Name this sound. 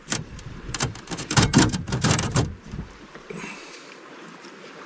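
coffee pouring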